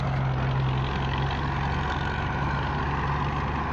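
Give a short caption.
Two Belarus tractors' diesel engines running hard together under heavy load, straining to haul a stuck, overloaded sugarcane trolley.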